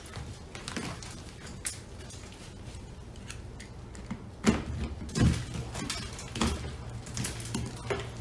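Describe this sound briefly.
Soft, water-damaged gypsum drywall being broken and cut away from a ceiling by hand and with a utility knife: irregular short crunches and scrapes.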